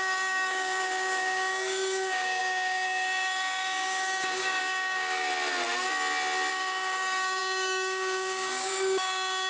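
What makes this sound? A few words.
router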